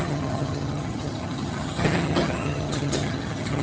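Steel spinning mouse roller coaster car rolling along its track: a steady rumble of wheels on the rails, with a few short clicks about halfway through.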